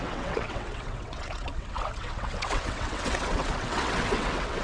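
Sea water splashing and sloshing around swimmers, with a few short splashes, over a steady low hum.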